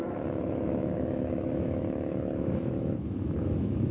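Drag-racing motorcycle engines running with a steady, slightly falling note that changes about three seconds in.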